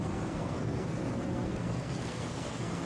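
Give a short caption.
Jet ski running steadily at speed: a constant low engine drone under the rush of water spray, with wind buffeting the microphone.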